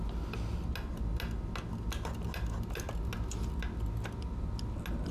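Small hand-handled engine parts clicking and tapping as they are worked into place in an engine bay: about a dozen sharp, irregular clicks a fraction of a second apart.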